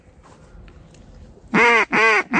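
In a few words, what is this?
duck call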